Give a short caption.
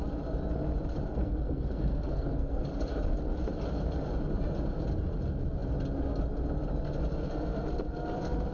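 Rally car engine heard from inside the cabin at speed on a dirt stage, its pitch climbing again and again as it revs through the gears, over loud steady road and gravel noise.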